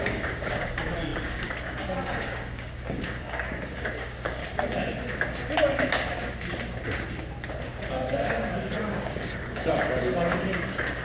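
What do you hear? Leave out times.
Table tennis balls clicking off paddles and tables in irregular rallies at several tables, with short high pings.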